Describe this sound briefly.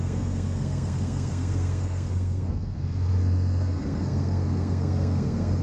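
Sea-rescue vessel running at speed: a steady, loud, low engine drone under the rush of its churning wake.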